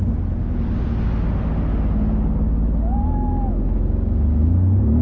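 Jet ski engine easing off the throttle just after the start, with water rushing, then speeding up again about five seconds in as its pitch rises.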